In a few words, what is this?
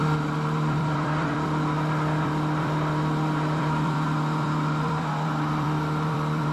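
CNC mill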